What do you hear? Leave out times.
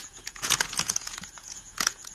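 Foil-lined plastic snack bag being crinkled and torn open by hand.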